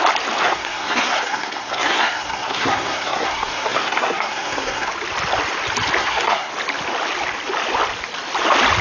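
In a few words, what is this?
water waves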